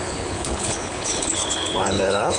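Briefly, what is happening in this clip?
Small birds chirping.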